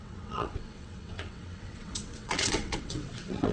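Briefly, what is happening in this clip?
Kitchen clatter as food is reheated: pots, plates and cutlery knocking and clinking at irregular intervals over a steady low hum.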